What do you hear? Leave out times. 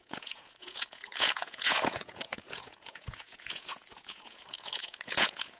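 Foil trading-card pack wrappers crinkling and crumpling as they are handled.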